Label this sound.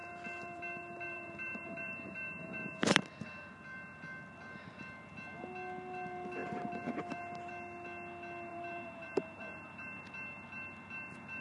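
train horn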